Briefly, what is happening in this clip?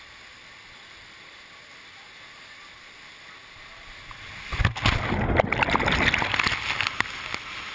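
Whitewater rushing steadily down a rock gorge.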